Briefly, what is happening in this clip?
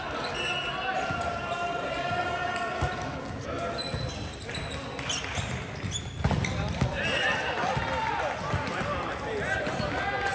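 Volleyball being played in a large gym hall: players shout and call to each other, with sharp knocks of the ball being struck and bouncing on the hardwood floor, and short sneaker squeaks, all echoing in the hall.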